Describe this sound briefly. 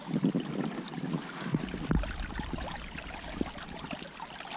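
Creek water running steadily through an aluminium sluice box while a hand scoop of pay dirt is lifted from a plastic bucket and tipped into the sluice, with gravel giving small ticks on the metal.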